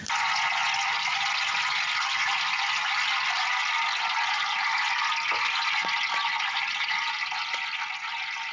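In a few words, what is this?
frying oil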